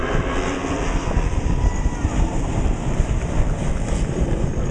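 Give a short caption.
A bunched field of supermoto racing motorcycles at speed, many engines blending into one continuous drone.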